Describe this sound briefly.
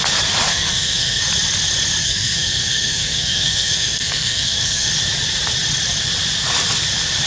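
Steady high-pitched chorus of insects.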